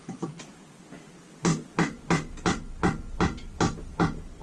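Hammer blows on a wooden drift, driving a new gib key into the hub of a Lister D engine's flywheel to lock it on the crankshaft. A few light taps come first, then from about a second and a half in a steady run of sharp strikes, about three a second.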